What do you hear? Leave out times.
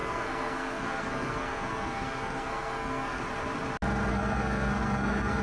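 Grove TM1500 truck crane's diesel engine running steadily at idle, a constant mechanical hum with several steady tones.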